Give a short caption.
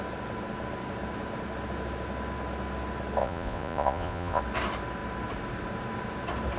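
Linear servo motor axis standing energised with a steady high whine, over scattered light clicks.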